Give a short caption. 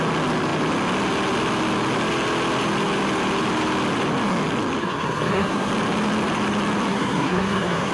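A Tamiya Wild Willy 2 RC truck's electric motor and gearbox whine under throttle, the pitch rising and falling as the driver speeds up and eases off.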